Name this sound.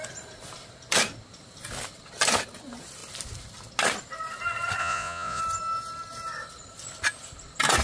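rooster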